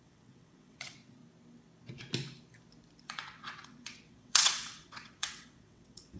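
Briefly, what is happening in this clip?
Cooked Dungeness crab shell being cracked and snapped apart by hand as the meat is picked out: a scatter of light clicks and crunches.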